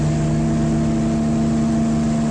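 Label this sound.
ship whistle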